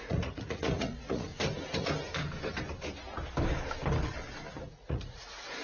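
A bathroom ceiling access panel being pushed up and slid open by hand: a string of sharp knocks and clatters, then quieter near the end.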